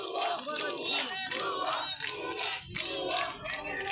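Crowd of student protesters shouting slogans, many voices overlapping.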